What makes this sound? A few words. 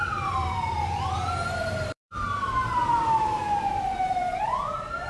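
siren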